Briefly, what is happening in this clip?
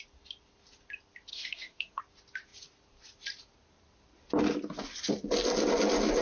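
A brush scrubbing a wet, rusty metal fitting hard and fast in two long spells of strokes.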